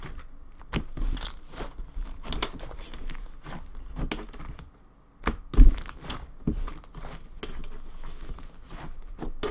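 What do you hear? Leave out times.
Soft slime being squished, stretched and pressed by hand close to the microphone, giving a continuous run of small clicks and crackles.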